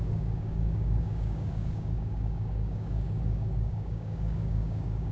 Crewe St, Seahouses, UK - Grey Seal Cruise ...
Grey Seal cruise ... entering Sea Houses harbour ... background noise ... lavalier mics clipped to baseball cap ...
6 November 2018, 13:20